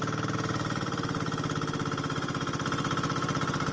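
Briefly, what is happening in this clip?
Small motorboat's engine running steadily under way, with a slight waver in pitch.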